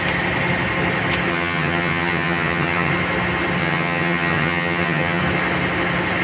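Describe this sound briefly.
Kobelco hydraulic excavator's diesel engine running at a steady speed, used as a crane to hold the swing circle gear.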